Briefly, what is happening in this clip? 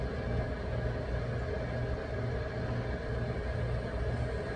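EMD GP35 diesel locomotive's turbocharged V16 engine rumbling as it works slowly through a tunnel: a steady low throb over hiss.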